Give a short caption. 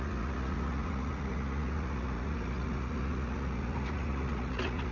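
JCB 3DX backhoe loader's Kirloskar diesel engine running steadily under hydraulic load as the backhoe digs and dumps soil, with a few sharp knocks from the bucket and soil.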